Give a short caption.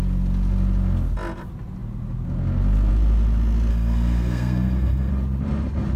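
Car cabin noise while driving through residential streets: a steady low engine and tyre rumble.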